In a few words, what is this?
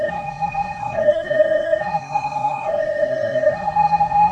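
level crossing alarm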